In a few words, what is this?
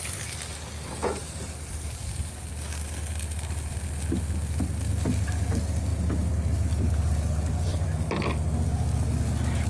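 frying pan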